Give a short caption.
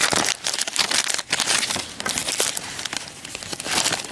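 Foil trading-card pack wrappers crinkling and tearing as packs are opened, with cards handled in between.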